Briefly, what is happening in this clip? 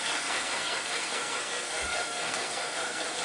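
Electric toy train running around its track, its motor giving a steady whine that wavers slightly in pitch over a light rattle of wheels on the track.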